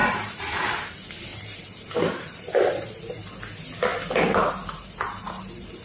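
A small plastic container with a snap lid being handled: a few scattered knocks and clicks, the sharpest nearly three seconds in and a cluster about four and a half seconds in.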